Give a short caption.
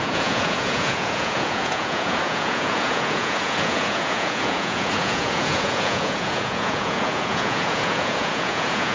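Small waves breaking and washing up a sandy beach: a steady rush and hiss of surf with only slight rises and falls.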